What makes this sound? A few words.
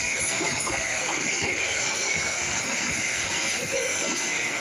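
train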